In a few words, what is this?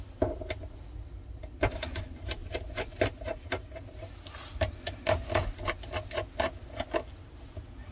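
screwdriver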